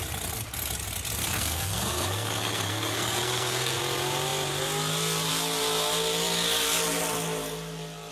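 Drag race cars at full throttle making a pass. A heavy engine rumble is followed, about one and a half seconds in, by an engine note that climbs steadily in pitch as they run away down the strip, then fades near the end.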